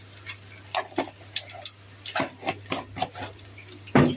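Scattered light clicks and taps of kitchen utensils and a plastic seasoning bottle being handled around an aluminium wok on a gas stove, with one louder knock about three and a half seconds in, over a low steady hum.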